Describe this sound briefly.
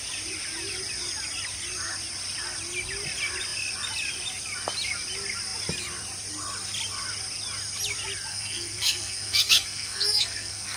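Natural outdoor ambience: a steady high insect drone under many small birds chirping and twittering.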